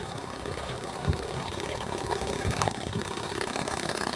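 Small steam engine of a Krick Anna model steam launch running steadily with a rapid, even beat, growing louder near the end. A couple of short knocks are heard in between.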